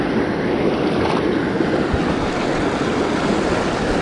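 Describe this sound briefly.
Swift river water rushing over rocks: a steady, even rush.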